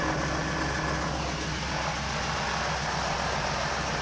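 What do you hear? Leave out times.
Noorduyn Norseman's radial engine and propeller running steadily at low power while the plane taxis.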